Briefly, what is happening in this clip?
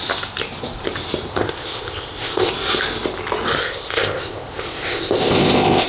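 A person chewing a mouthful of crispy chicken: faint wet mouth sounds with scattered small crunchy clicks.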